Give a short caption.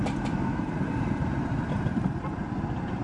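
Steady street traffic noise, the low drone of passing motor vehicles.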